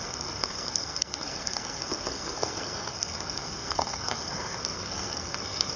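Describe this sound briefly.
Pouring rain falling steadily on wet leaf litter: an even hiss, with a few sharp clicks now and then.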